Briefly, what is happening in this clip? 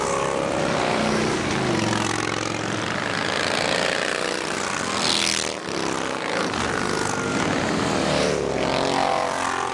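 A steady stream of motorcycles, mostly cruisers and touring bikes, riding past one after another at parade pace: many engines running at once, each one's pitch rising and falling as it comes by and moves off.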